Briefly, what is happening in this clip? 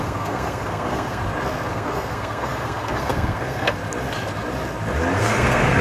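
Rally car engine idling, heard from inside the cabin.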